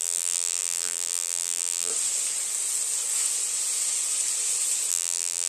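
Shredded cabbage and mixed vegetables sizzling in hot oil in a nonstick kadai while being stirred with a wooden spatula: a steady frying hiss.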